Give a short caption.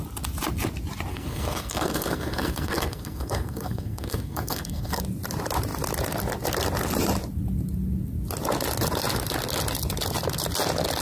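Cardboard box and packaging being handled close up, crinkling and tearing in irregular bursts, with scattered sharp clicks and rustles as raisins are opened and shaken out.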